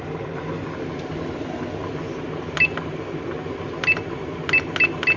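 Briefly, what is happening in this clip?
A Thermomix's lid clatters and knocks as it is fitted and locked onto the stainless-steel mixing bowl, after a quick run of short beeps.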